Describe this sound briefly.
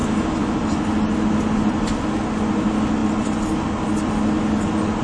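Steady engine drone and tyre and road noise inside a car cruising at highway speed.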